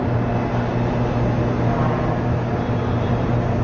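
Steady city traffic noise with a constant low engine hum.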